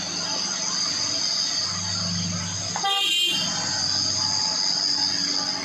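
A vehicle horn gives a short toot of about half a second, about three seconds in. Under it is the steady running of cars and a loaded truck passing close by on the uphill road.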